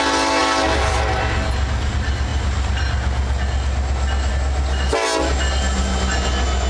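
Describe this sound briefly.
Diesel freight locomotive's horn sounding the grade-crossing signal, two long blasts, a short one and a final long one, over the steady low rumble of the train's diesel engines as it approaches and passes.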